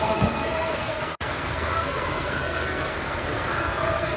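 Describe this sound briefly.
Echoing indoor diving-pool hall: a steady hum with faint distant voices, broken by a few sharp knocks and splashes of divers leaving the board and entering the water.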